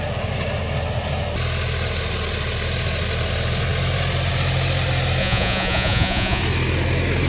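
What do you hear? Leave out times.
John Deere 5310 tractor's three-cylinder diesel running steadily under load near 1800 rpm while pulling a rotary superseeder through the soil, its speed dropping only slightly with the load.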